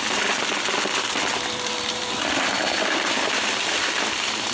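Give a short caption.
Bissell PowerForce upright bagless vacuum running on cardboard, with a dense crackling rattle of grit, glitter and lint being sucked up through the floor head.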